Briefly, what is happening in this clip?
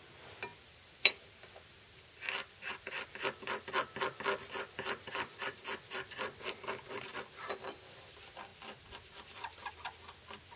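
Hand scraping and rubbing at a small steel folding knife blade.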